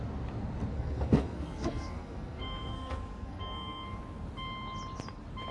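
The Subaru Legacy wagon's driver's door latch clicks open about one and a half seconds in. Then the car's key-reminder warning chime beeps steadily about once a second, each beep about half a second long: the key is left in the ignition with the door open.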